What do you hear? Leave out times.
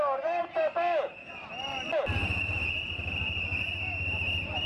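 A voice.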